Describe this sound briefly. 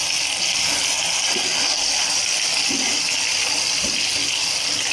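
Marinated fish pieces deep-frying in hot oil in a kadai: a steady sizzle with a few faint crackles.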